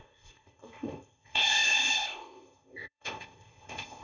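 A baby's high-pitched squeal: one call that rises and then falls in pitch, lasting under a second, about one and a half seconds in.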